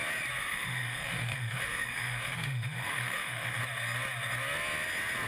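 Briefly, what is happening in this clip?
Autocross race car engine heard close up from an onboard camera during a race heat, loud and continuous, its pitch rising and falling again and again as the driver revs up and lifts off.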